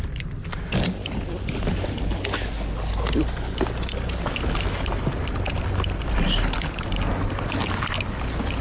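Steady low rumble of a ferry boat's engine as it comes alongside a concrete breakwater, with scattered short clicks and knocks over it.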